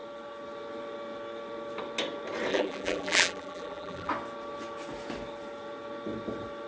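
Handling a brass workpiece in a metal lathe's three-jaw chuck: a short cluster of metallic clicks and knocks, loudest about three and a half seconds in, over a steady workshop hum.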